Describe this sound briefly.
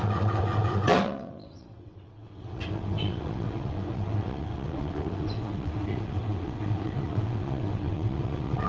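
Steady mechanical drone of a metal-forming press running in a rim-plate workshop, with scattered sharp metallic knocks.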